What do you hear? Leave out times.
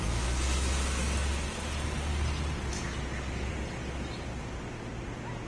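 JR E233-series electric train standing at a platform, its onboard equipment giving a steady low hum.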